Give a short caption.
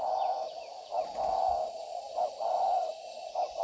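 Spotted doves cooing.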